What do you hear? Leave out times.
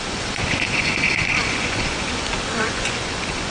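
Honeybees buzzing in patches around an open hive, broken by several sharp clicks and knocks.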